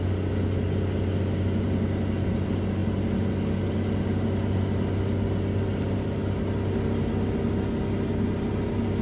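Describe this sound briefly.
Old Mercedes-Benz truck's diesel engine running steadily at cruising speed, heard from inside the cab.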